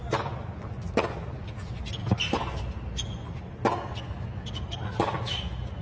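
Tennis rally on a hard court: about six sharp racket strikes and ball bounces, one every second or so, with brief high shoe squeaks between them.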